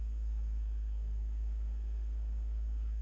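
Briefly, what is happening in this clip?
UAZ Patriot engine idling at working temperature, heard from inside the cab as a steady low rumble; the radiator fan has not yet switched on.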